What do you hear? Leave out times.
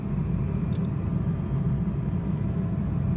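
Steady cabin noise inside an Embraer 190 airliner in flight: a constant low roar of airflow and its CF34 turbofan engines.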